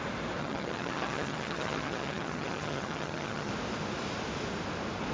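Steady rush of sea surf, fading out near the end.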